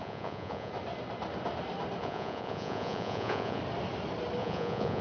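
Washington Metro train running along an underground station platform: a steady rumble of wheels on rail that grows slightly louder, with a faint whine near the end.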